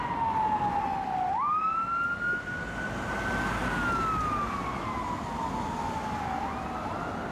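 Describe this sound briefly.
Scania fire engine's siren sounding a wail: a quick rise.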